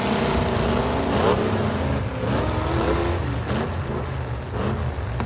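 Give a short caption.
Several full-size V8 demolition derby trucks' engines revving hard, rising and falling in pitch over and over, with occasional sharp knocks from trucks slamming into one another.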